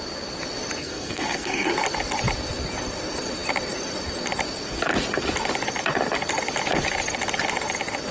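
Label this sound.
insects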